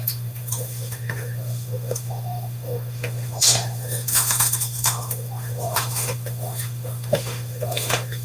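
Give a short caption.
A person chewing and eating sweet potato fries close to the microphone: many short, irregular clicks and mouth sounds over a steady low hum. One sharp click late on is the loudest.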